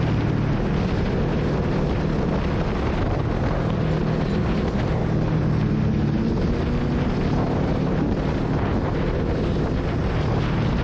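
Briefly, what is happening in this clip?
Sport motorcycle engine running under way, its pitch rising and falling as the throttle and gears change, with steady wind noise buffeting the microphone.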